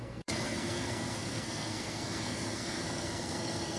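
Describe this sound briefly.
Diesel engines of a farm tractor and a combine harvester running.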